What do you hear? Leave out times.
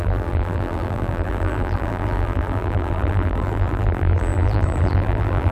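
Gusting wind rumbling on the microphone, with the hum of a jet airliner on the airport apron underneath it.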